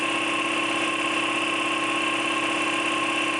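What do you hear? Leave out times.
Campbell Hausfeld 60-gallon twin-piston air compressor, with a 3.2 hp 240 V electric motor, running steadily as it pumps up the tank.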